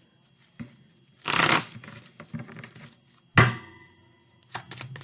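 A deck of cards being shuffled and handled: a brief rustle of cards, one sharp knock as the deck or a card is tapped down, then a few light clicks of cards.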